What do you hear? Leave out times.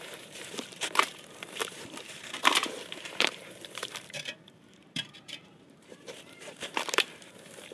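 Wet, gritty sand-clay squeezed and crumbled by hand over a basin of muddy water.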